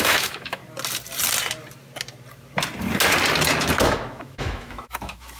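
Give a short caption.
Rummaging in a freezer drawer.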